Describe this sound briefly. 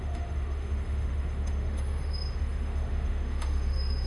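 Busy city street ambience: a steady low rumble of road traffic.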